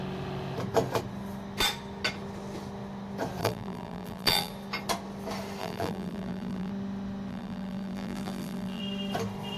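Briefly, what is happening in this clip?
Electric motor and hydraulic pump of a fly ash brick-making machine running with a steady hum.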